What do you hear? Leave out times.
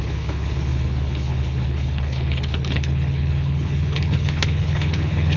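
Car engine droning steadily with road noise while driving, its pitch shifting a little, with a few light ticks scattered through.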